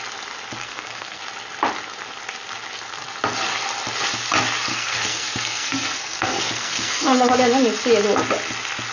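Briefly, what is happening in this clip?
Chicken pieces sizzling in oil and sauce in a frying pan while being stirred with a perforated steel spatula, the spatula knocking sharply against the pan a few times.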